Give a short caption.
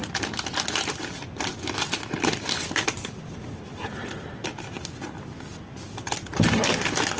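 Packaging crinkling and crackling as it is handled while card tins and packs are opened.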